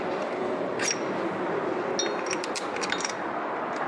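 Metal parts of a stripped diesel engine clinking as the main bearing caps and bolts around the crankshaft are handled: one sharp clink about a second in, then a quick run of ringing clinks about two seconds in.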